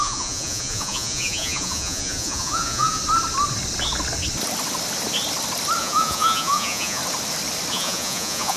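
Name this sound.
bird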